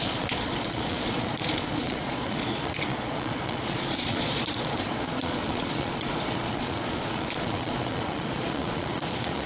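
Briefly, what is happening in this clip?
Dried Hedyotis diffusa stems crackling and rustling as they are handled in the fingers: scattered small clicks and crackles in bunches over a steady background hiss.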